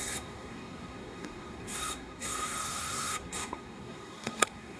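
Small electric winch motor on an RC crawler, the Pro-Line winch on a Traxxas TRX-4, whirring in short bursts with a steady high whine as it is worked to take up the line's slack. One burst ends about half a second in, and two more follow about two seconds in, the second lasting about a second. A couple of faint clicks come near the end.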